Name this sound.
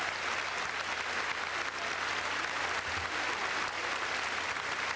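audience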